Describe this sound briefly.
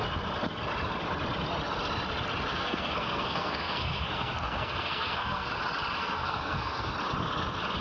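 Diesel locomotive hauling a passenger train, heard from an open carriage window: steady engine and wheel-on-rail noise.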